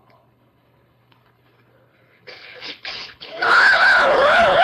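A boy screaming into a webcam microphone. It starts about two and a half seconds in and becomes very loud about a second later, its pitch wavering.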